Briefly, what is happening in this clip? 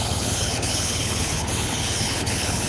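Asphalt sealcoat spraying from a hand-held wand in a steady hiss, over a steady low engine hum.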